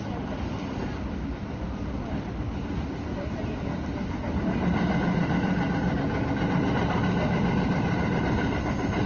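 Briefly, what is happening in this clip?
Running noise inside a moving electric train.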